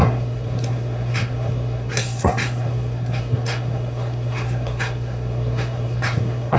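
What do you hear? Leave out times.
Metal spoon stirring thick icing in a small glass bowl, clinking and tapping against the glass.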